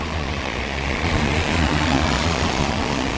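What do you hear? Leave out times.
Wind buffeting the microphone over a steady rumble of airport and road traffic.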